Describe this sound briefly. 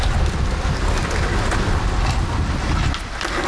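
Wind buffeting the microphone, a steady low rumble, with a few faint ticks and scrapes of hands working griptape onto a new skateboard deck.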